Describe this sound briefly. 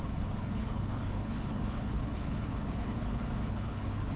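Semi-truck's diesel engine running steadily on the road, a low, even drone that holds its pitch throughout.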